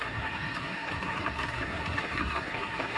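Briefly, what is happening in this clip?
Aluminium foil reacting with sodium hydroxide solution in a glass flask, fizzing and crackling steadily as it gives off hydrogen gas.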